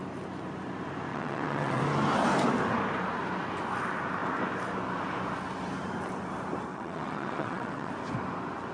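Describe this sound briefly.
Road traffic.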